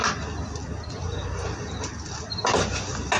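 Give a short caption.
Short, sharp wooden knocks, several in close pairs, as plywood table panels and legs are knocked and fitted together during assembly.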